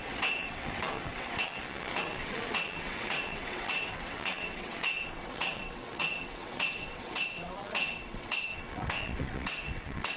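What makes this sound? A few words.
hammer on anvil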